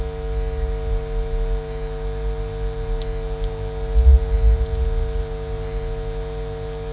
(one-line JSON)
{"title": "Utena, Lithuania, underbridge study in two parts", "date": "2018-07-19 19:40:00", "description": "investigating my little town's bridges. the recording is two aural parts mix. the first part - audible evening soundscape under the bridge. the second part - probably fictitious aural scape received from normally unaudible sources with the help of contact microphones anf electromagnetic antenna", "latitude": "55.50", "longitude": "25.60", "altitude": "106", "timezone": "Europe/Vilnius"}